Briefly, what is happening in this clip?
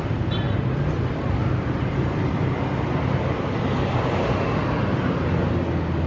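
Diesel-electric locomotive of the KAI CC 206 class running with a steady low rumble as it moves slowly forward during shunting.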